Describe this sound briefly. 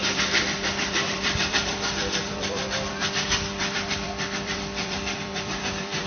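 Passenger train hauled by an Ol49 steam locomotive pulling away down the line, its rumble and hiss fading gradually as it goes, over a steady hum.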